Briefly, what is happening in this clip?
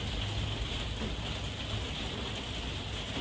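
Heavy rain falling steadily.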